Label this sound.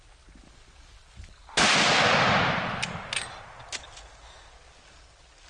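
rifle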